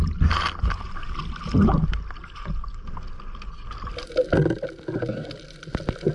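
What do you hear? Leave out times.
Water sloshing and gurgling against an underwater camera, heard muffled as it moves, in uneven surges with scattered sharp knocks.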